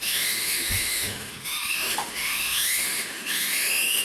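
A WLToys 1/24-scale micro RC car's small electric motor whining in about four short throttle bursts, its pitch rising in each burst as the car drives on carpet.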